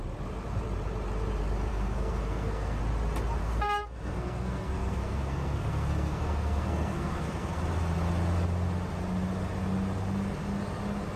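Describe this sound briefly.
An old bus's engine and loud exhaust, heard from the driver's cab, pulling hard as the bus accelerates, its note climbing in steps as it goes through the gears.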